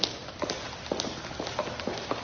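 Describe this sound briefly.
Footsteps of a couple of people walking on a hard, smooth floor.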